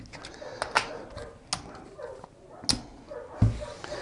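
Casino chips clicking as they are handled and set down on a craps table layout: a handful of separate sharp clicks spread out, with a soft thump near the end.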